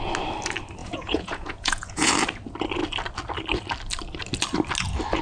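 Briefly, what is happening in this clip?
Close-miked ASMR eating sounds: biting and chewing meat.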